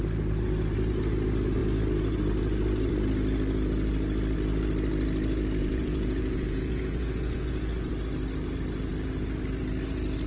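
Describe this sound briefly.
Kawasaki ZRX motorcycle's inline-four engine idling steadily.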